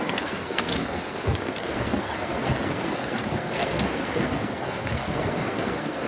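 River water rushing and lapping around a small boat's hull, with scattered small splashes, as a salmon is held in a landing net over the side. Wind rumbles on the microphone.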